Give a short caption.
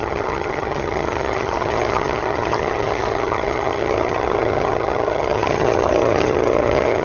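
Hero Xpulse 200's single-cylinder four-stroke engine running as the motorcycle rides along a rough dirt track, getting a little louder after the midpoint.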